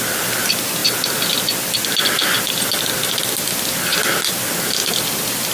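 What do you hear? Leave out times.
Small plastic parts of a Transformers Legends Goldbug figure clicking and snapping as they are twisted and folded by hand during its transformation.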